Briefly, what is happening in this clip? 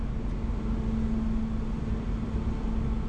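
The Great Lakes freighter Paul R. Tregurtha passing close alongside: a steady low rumble from the ship's engines and moving water, with a faint hum that comes and goes.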